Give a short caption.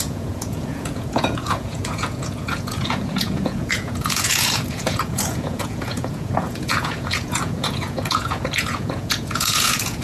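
A person eating tacos: wet chewing and small mouth clicks, with a few louder crunchy bites.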